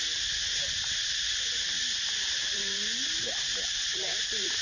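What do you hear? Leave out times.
Steady, high-pitched drone of an insect chorus, unchanging throughout.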